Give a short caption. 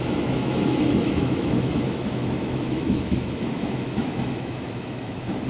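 Taiwan Railways EMU800-series electric multiple unit accelerating away from the platform. The traction motors' whine rises slowly in pitch over the rumble of the wheels and cars.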